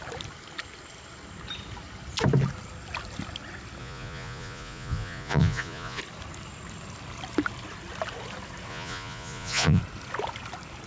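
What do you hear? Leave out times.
Kayak being paddled on calm water.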